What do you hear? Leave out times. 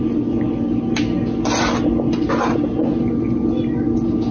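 Shredded mozzarella being scattered by hand over the lasagna: a few short, soft rustles.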